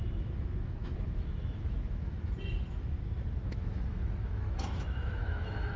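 Steady low rumble of street traffic, with a few short sharp clicks and knocks, the loudest about four and a half seconds in.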